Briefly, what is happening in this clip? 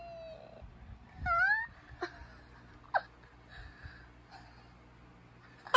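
A young girl laughing: a few short high vocal sounds, one rising sharply.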